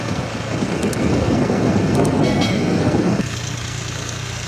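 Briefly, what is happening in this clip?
Deutz-Fahr 4050E tractor's diesel engine running at a steady speed while pulling a round straw baler.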